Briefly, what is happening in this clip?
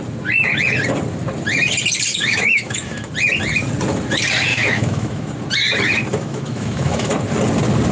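Lovebirds in an aviary chattering, with many short, high, rapid chirps and squeaks in clusters throughout, mixed with the flutter of wings as birds hop and fly between perches.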